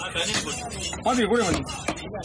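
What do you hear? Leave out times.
Heavy knife chopping a fish fillet into chunks on a wooden log block.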